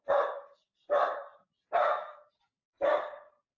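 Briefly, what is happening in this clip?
A dog barking repeatedly.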